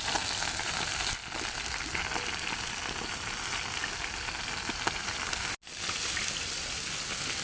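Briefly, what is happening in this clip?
Sliced mushrooms, onion and bell peppers sizzling on a hot ribbed grill pan: a steady hiss with small crackles.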